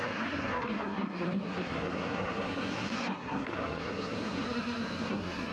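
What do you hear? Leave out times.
A Hyundai hydraulic excavator's diesel engine running under load as the boom and bucket work, a steady drone that shifts a little in pitch. Occasional clunks and scrapes come from the bucket and arm against earth and stones.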